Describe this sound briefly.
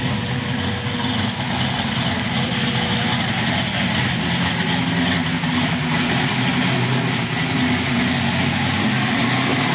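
Classic car engines driving slowly out of a car park at low revs, with a loud, steady rumbling exhaust.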